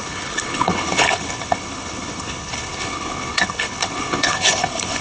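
A few sharp, scattered knocks and clicks of a wooden spoon against a cast-iron pot and wooden bowls as stew is ladled out, the loudest two in the second half, with quiet between.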